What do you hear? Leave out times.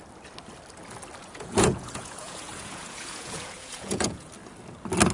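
A rowboat being rowed with a pair of oars: the oars knock and clunk in their rowlocks as each stroke is pulled.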